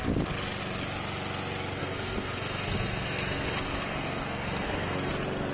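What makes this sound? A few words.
lawn mower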